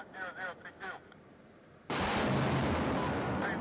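A rocket launching from a Multiple Launch Rocket System launcher: a sudden loud rushing roar about two seconds in that holds for about a second and a half.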